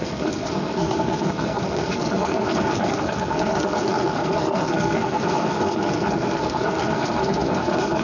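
Glue being stirred and mixed on a sheet of paper with a small hand tool: rapid, light scratching and scraping strokes.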